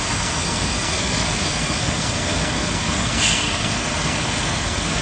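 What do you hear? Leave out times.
Steady, unbroken machine noise of a marble-carving workshop, from a hand-held pneumatic carving tool working the stone and the shop's extraction running.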